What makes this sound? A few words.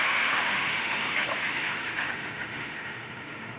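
pouring water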